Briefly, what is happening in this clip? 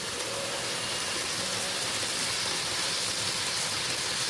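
N-gauge model trains running on the layout's track: a steady rolling hiss and rattle of small wheels and motors.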